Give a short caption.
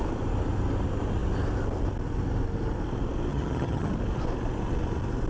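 Riding a Royal Enfield Himalayan motorcycle: steady rumble of its single-cylinder engine under heavy wind noise on the microphone, with two brief clicks late on.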